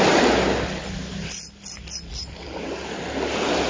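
Small waves breaking and washing up a sandy, pebbly beach, loudest at the start and again near the end, with a few short high crackles about one and a half seconds in.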